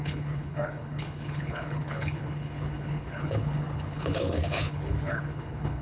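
Wet fish being handled: faint clicks and rustles, then a red porgy set down on a wooden cutting board with one short wet slap about four seconds in, over a steady low hum.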